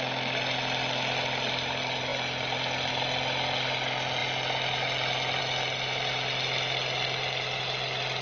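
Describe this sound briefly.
International tractor's diesel engine running steadily under heavy load while pulling a brake sled, holding one constant pitch throughout.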